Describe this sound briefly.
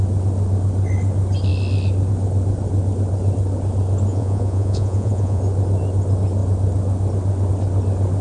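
Steady low hum and rumbling background noise from an outdoor nest camera's microphone, with a few faint, brief bird chirps.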